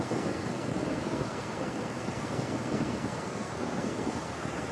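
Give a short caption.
Strong wind buffeting the microphone of a moving vehicle.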